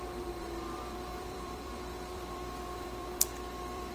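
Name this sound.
ice machine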